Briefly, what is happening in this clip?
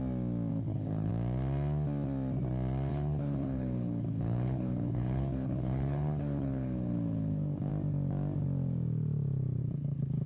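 Modern automatic Vespa scooter's single-cylinder four-stroke engine running through an R9 New Alpha slip-on exhaust with its dB killer baffle removed. It idles.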